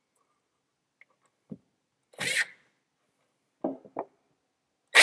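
A few faint knocks and a brief rustle as the tool is set in place, then near the end a cordless drill-driver starts up at full speed, driving a screw into a wooden shelf from underneath.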